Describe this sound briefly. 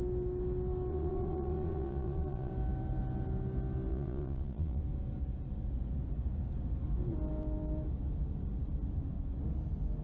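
Inside the cabin of a 2016 Porsche 911 GT3 RS on track: its naturally aspirated flat-six engine climbs steadily in pitch through long pulls.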